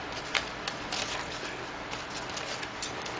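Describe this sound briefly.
Paper banknotes rustling and crackling as they are handled and dropped into a pile, a string of irregular crisp snaps over a steady hiss.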